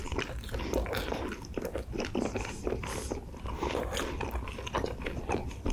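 Close-miked chewing of pepperoni pizza: many small, irregular crunches and wet mouth clicks as the crust is chewed.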